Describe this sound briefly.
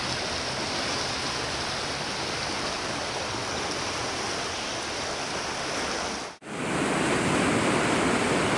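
Floodwater rushing in a swollen river and pouring over a flooded road, a steady wash of water noise broken by two short dropouts.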